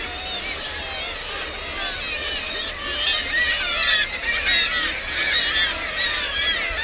Bempton, UK - Kittiwake soundscape ...
Kittiwake soundscape ... RSPB Bempton Cliffs ... kittiwake calls and flight calls ... gannet and guillemot calls ... lavalier mics on T bar on the end of a fishing landing net pole ... warm ... sunny morning ...